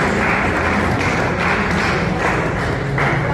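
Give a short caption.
Audience applauding.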